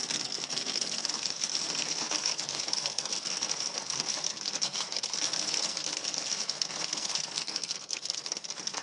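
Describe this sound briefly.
Hailstones hitting a vehicle's roof and windshield, heard from inside the cabin: a loud, dense, unbroken clatter of small impacts.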